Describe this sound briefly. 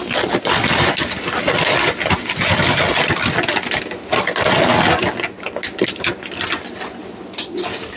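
Frozen chopped spinach pouring out of its plastic bag into a pot of vegetables: the bag crinkling and a dense patter of falling pieces.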